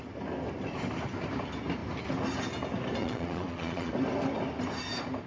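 Rumble and wheel clatter of a moving train, steady throughout, with a low hum running under it.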